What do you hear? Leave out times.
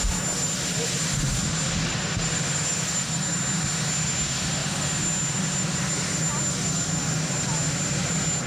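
Marine One helicopter's turbine engines running steadily on the lawn, a constant noise with a steady high whine, under the chatter of a waiting crowd.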